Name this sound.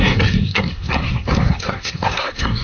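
footsteps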